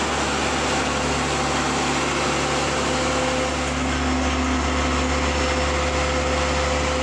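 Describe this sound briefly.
Travelift boat hoist's engine and drive running steadily while it holds a sailboat in its slings, a constant machine hum with a steady whine in it.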